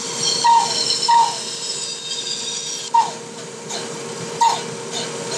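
Bandsaw running with a steady hum while its blade cuts a curve through 3/4 inch MDF. Five short, falling chirps at uneven intervals stand out above it as the loudest sounds.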